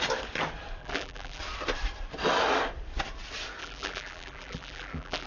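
Handling noises on a kitchen counter: a few light knocks and taps, with a short rubbing, scraping noise about two and a half seconds in.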